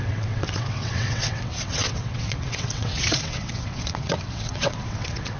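Handling noise as a 4-inch ball shell firework is loaded into its mortar tube: rustling and crinkling with scattered sharp clicks, the loudest two close together about four seconds in.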